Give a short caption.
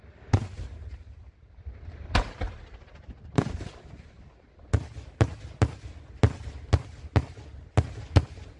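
Daytime aerial fireworks: a long, irregular series of sharp bangs from shells bursting overhead, some in quick succession.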